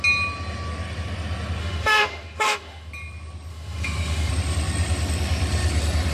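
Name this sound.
freight train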